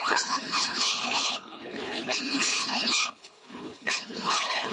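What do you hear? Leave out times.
Several young pigs squealing and grunting, a run of loud, harsh calls with short breaks between them: hungry pigs calling for their feed.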